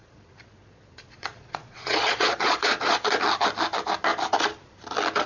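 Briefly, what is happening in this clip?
Handheld edge-distressing tool with small sharp blades scraped again and again along the edge of a cardstock card, rasping the paper into a frayed edge. It comes as runs of quick scraping strokes with short pauses between them.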